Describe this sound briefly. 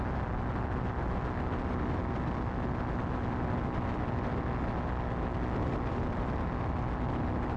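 Aerolite 103 ultralight's engine running at steady cruise power in flight, heard from the open cockpit over a constant rush of air.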